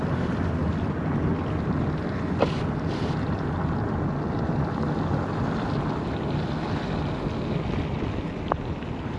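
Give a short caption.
Steady road and wind noise from a Honda Civic driving on a wet, snow-covered road, heard through the open window with wind buffeting the microphone.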